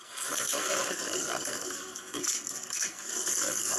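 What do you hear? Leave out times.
Mechanical clattering and rattling of a pulley-and-string contraption.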